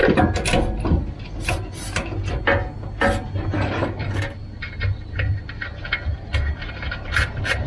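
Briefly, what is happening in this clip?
Socket ratchet clicking in quick runs as the new shift cable is bolted to its bracket at the transmission, mixed with metal scraping and knocks from the tools and parts.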